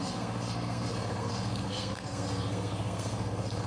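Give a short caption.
A horse trotting and cantering on soft arena sand under a steady low mechanical hum.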